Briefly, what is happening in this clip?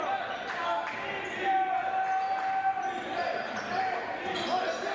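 Live basketball play on a hardwood gym floor: a basketball bouncing as it is dribbled, with short sharp knocks and squeaks from play, and players and spectators calling out, all carrying in a large hall.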